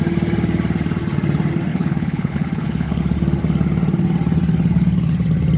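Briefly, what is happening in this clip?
An engine running steadily at a constant speed, a loud, even drone.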